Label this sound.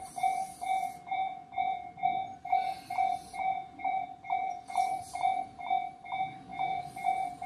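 crossing bell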